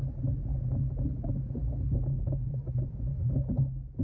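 A yellowtail being hauled aboard a plastic kayak and thrashing against the hull, giving many dull knocks and thumps in quick succession over a low rumble.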